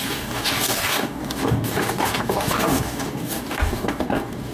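Paper and card rustling and sliding against each other as printed sheets and an instruction booklet are handled, in several short swishes.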